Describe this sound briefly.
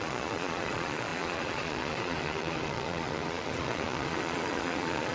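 Steady, even noise of running machinery, with no rhythm and no change in level.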